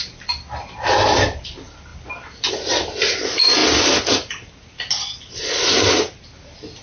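People slurping instant ramen noodles in several long draws, with light clicks of metal chopsticks against bowls in between.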